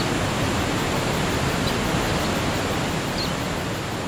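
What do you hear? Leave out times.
Steady rushing of a waterfall, with a few faint, short bird chirps scattered through.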